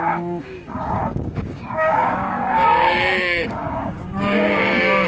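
A herd of cattle mooing, many calls overlapping one another, growing louder about one and a half seconds in.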